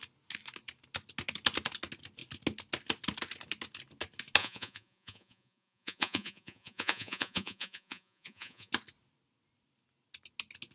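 Typing on a computer keyboard: quick runs of key clicks, with a short break about five seconds in and a longer one about nine seconds in.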